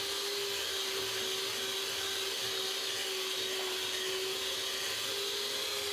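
Electric hand mixer running steadily, its motor whining at one constant pitch over a hiss as the beaters churn thick brownie batter in a bowl.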